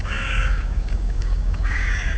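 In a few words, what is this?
crow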